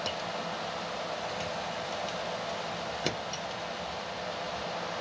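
Steady whir of the 3D printer's cooling fan, with two light clicks as the filament and printhead are handled.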